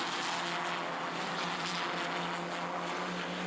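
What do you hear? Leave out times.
Škoda Octavia Cup race cars' engines running hard as a small group of cars goes past, the engine notes holding and shifting in pitch.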